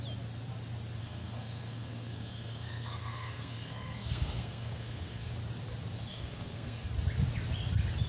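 Night insects keeping up one steady high-pitched drone, with scattered short chirps from small animals over a low steady hum. Irregular low bumps and rumbles come in near the end.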